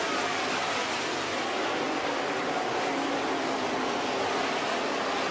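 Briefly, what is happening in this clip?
Engines of a pack of dirt-track modified race cars racing around the oval, a loud, steady drone with pitches wavering as the cars pass through the turns.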